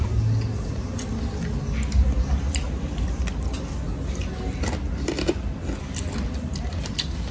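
Close-up eating and food-handling sounds: scattered small clicks and crackles as fingers pick at a piece of meat and handle lettuce, over a steady low rumble.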